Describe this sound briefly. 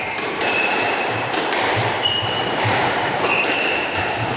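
A squash rally: repeated sharp knocks of the ball struck by rackets and hitting the walls and floor, with short high squeaks of court shoes on the wooden floor between the shots.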